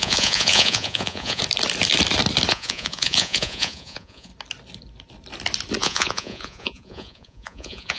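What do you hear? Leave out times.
Crisp-shelled Beard Papa choux cream puff being bitten into and chewed, with paper wrapper crinkling.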